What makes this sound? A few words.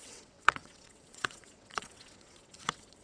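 chopping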